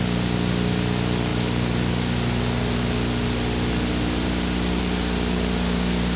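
Steady electrical hum with an even hiss underneath, unchanging throughout, with no other sound.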